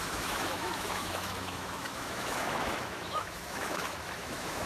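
Shallow sea water lapping and sloshing around an inflatable paddleboard, with wind noise on the microphone. A brief sharp knock comes about four seconds in.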